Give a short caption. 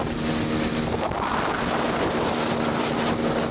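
Motorboat engine running steadily at cruising speed, with water rushing along the hull and wind on the microphone swelling now and then.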